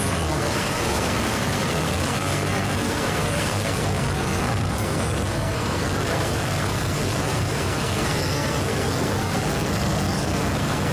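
Supercar engine running at low revs as the car crawls through slow traffic, a steady deep exhaust rumble over street noise.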